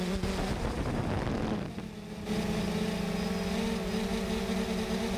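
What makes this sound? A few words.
drone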